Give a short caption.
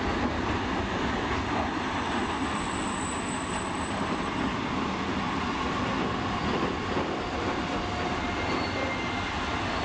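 Freight train of tank-container wagons rolling past on the rails, a steady rumble of wheels on track.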